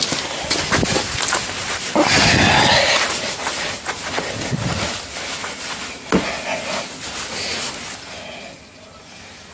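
Close rubbing and handling noises: a cloth wiped over freshly polished car paint, with a louder rub about two seconds in and a sharp knock a little past the middle, growing quieter toward the end.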